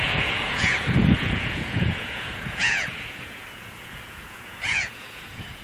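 A large bird calling four times, short calls about two seconds apart, over gusts of wind buffeting the microphone.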